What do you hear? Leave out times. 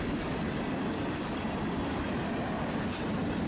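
Freight train's tank cars and covered hopper cars rolling past steadily, wheels clattering over the rails.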